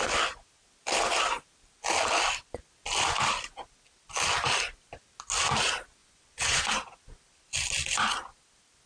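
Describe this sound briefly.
Chef's knife slicing through crisp romaine lettuce on a wooden cutting board.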